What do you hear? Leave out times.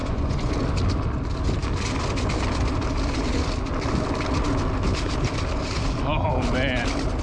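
Mountain bike descending a dirt singletrack: a steady rush of wind over the camera microphone with the rumble of knobby tyres on packed dirt and the rattle of the bike over bumps.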